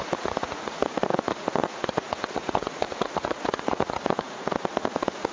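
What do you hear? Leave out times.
Firework display: a dense, continuous crackling and popping from a barrage of ground-fired fireworks, with no breaks.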